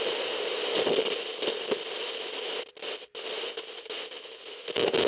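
Crackling, hissing noise like radio static that cuts in abruptly, drops out twice briefly about three seconds in, and turns louder and choppier near the end.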